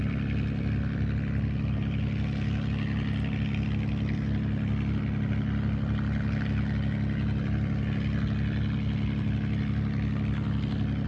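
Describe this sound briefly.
P-51 Mustang's Merlin V-12 engine idling at low power as the fighter taxis: a deep, even drone that holds steady without any revving.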